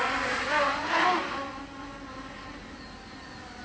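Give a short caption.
Quadcopter with Avroto 770kv brushless motors on a 4S battery, its propellers whining in flight.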